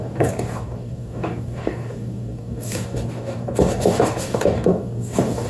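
Hands rubbing and pressing along a plastic model ship hull, with a few light clicks and knocks of the plastic toward the end, over a low steady hum.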